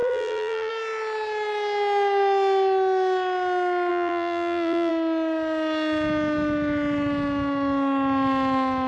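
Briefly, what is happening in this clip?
STH-10 outdoor warning siren sounding a steady single-tone alert, pitched high, which the uploader suspects comes from too much voltage.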